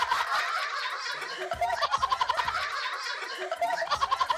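People laughing in quick repeated ha-ha pulses, in bouts at the start, around the middle and near the end.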